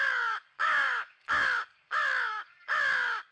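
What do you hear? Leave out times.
American crows calling.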